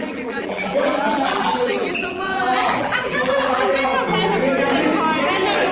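Excited chatter of several voices talking over one another.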